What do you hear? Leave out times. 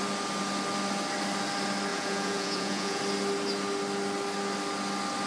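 2007 MultiCam 5205 CNC router spindle running steadily as it cuts grooves into a sheet. It makes a steady hum with higher whining tones above it, over the rushing hiss of dust-collection suction at the dust shoe.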